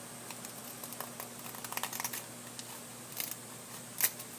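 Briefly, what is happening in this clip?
Scissors cutting through several layers of folded origami paper at once: a run of faint snips and paper rustles.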